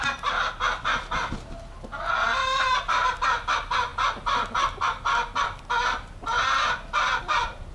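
Domestic hens clucking and cackling: fast runs of short, repeated calls in several bouts with brief breaks between them.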